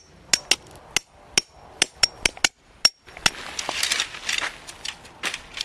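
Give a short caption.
A hammer striking a metal tent stake into hard ground.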